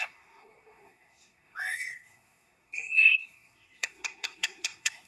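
Indian ringneck parakeet giving short rising whistled calls and its mimicked cat "miaow". From about three and a half seconds in comes a quick run of sharp clicks, about six a second.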